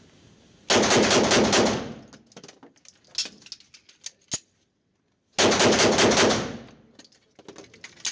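Arex Rex Delta 9mm pistol fired in two rapid strings of hollow-point rounds, each about a second long, with the shots echoing in an indoor range. A few sharp single clicks fall between the strings. This is a function test of hollow-point ammunition through different magazines, and the pistol runs without a malfunction.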